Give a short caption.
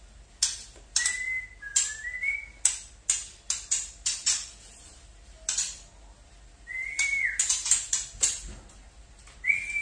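Young white-rumped shama (murai batu trotol) giving its 'tretekan' call: sharp clicking notes, some in quick runs, mixed with a few short whistles.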